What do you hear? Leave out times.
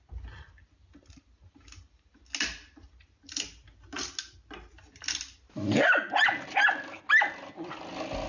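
A string of short animal-clip sounds.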